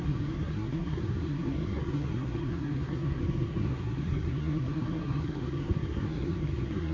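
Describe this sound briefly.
Cabin noise of a Boeing 787-8 airliner taxiing, heard from a seat over the wing: a steady low rumble from the engines at idle with two steady hums, one low and one higher.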